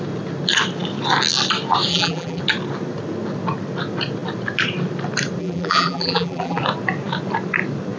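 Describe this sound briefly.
Close-up chewing and biting of crunchy food: fresh raw vegetables eaten with koi sabai nang, a raw beef-tripe salad.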